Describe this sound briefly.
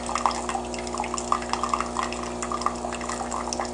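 Ambiano single-serve pod coffee maker brewing: a thin stream of coffee trickling and dripping into a ceramic mug over a steady hum.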